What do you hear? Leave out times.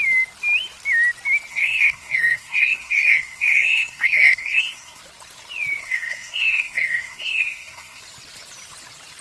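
Sabiá thrushes singing.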